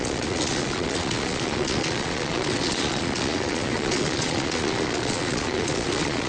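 Water dripping and splashing from leaks in a building's roof: a steady patter with sharp, irregular drips several times a second.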